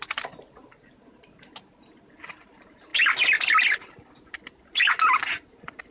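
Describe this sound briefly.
Budgies chirping now and then.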